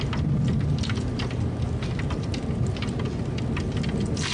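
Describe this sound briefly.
Open wood fire crackling with short sharp pops under a rotisserie roast.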